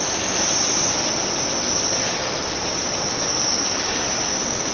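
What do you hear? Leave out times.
Small electric motors of a found-object sound installation running together: a steady high-pitched squeal that wavers slightly in pitch, over a dense rattling hiss.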